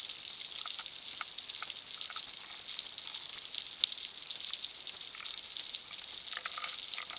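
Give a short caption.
Underwater reef crackle: a steady fizzing of countless tiny clicks, typical of snapping shrimp, with a few louder single snaps scattered through it.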